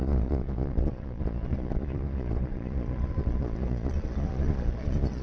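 Wind rushing over a bike-mounted GoPro microphone at about 25 mph, with a steady low rumble of road and bike noise and scattered small rattles and knocks.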